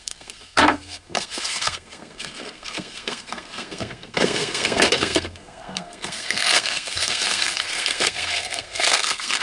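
White paper wrapping crinkling and rustling as a small wrapped item is handled and unwrapped, in irregular bursts that grow denser over the second half, with a sharp crack about half a second in.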